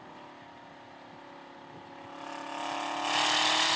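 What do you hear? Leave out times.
Chevrolet Camaro ZL1 1LE's supercharged 6.2-litre V8 on track, running at part throttle through corners between several pulls at full throttle that rise in pitch.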